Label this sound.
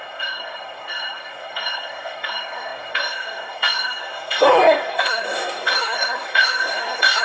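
freight train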